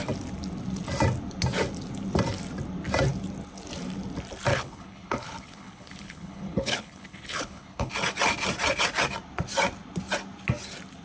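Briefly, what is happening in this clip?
Wooden spatula scraping and tapping against a dark frying pan while stir-frying spaghetti.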